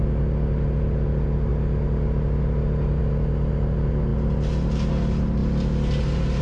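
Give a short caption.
An engine revved up and dropped back several times in quick rises and falls.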